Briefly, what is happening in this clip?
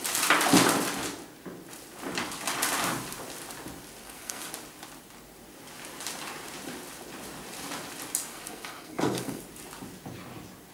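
Soil poured from a plastic container into a clear plastic storage box, with a gritty pouring rustle. Scattered knocks and thumps follow as the plastic containers are handled.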